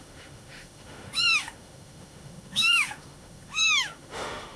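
Newborn kitten mewing: three short, high-pitched mews about a second apart, each rising and then falling in pitch.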